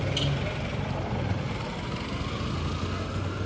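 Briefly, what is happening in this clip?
Car engine running close by.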